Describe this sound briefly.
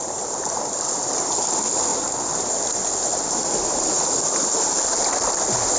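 Sea water washing and trickling over shoreline rocks, a steady rushing wash that swells gently now and then.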